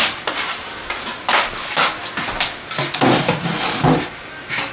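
Half a dozen light knocks and clicks at irregular intervals, one every second or so, over a faint room hiss.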